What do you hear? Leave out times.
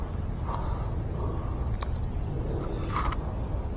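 Steady high-pitched insect drone.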